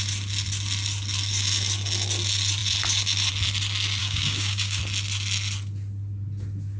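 Plastic Strandbeest kit walking, driven by a small solar-powered geared motor: a busy clicking rattle of plastic legs and joints on a wooden floor. The rattle stops about five seconds in, leaving a steady low hum.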